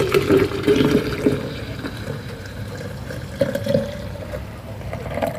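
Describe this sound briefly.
Warm milk poured from a metal pot into a glass pitcher.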